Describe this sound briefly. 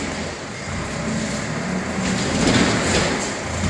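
JCB telehandler's diesel engine running under load while its bucket works at the building structure, with scattered clatters and crashes of debris several times.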